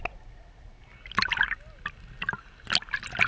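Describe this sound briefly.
Seawater sloshing and gurgling around a waterproof action-camera housing held at the waterline.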